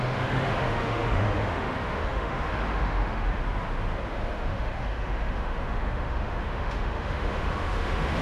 my window, pomorska 18, Lodz
pomorska 18, Lodz